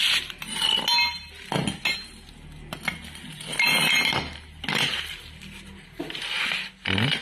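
Steel suspension parts (welded swing arms and stub axles) picked up and set down on a concrete floor, giving several separate metallic clinks and knocks, some ringing briefly, with short scrapes between them.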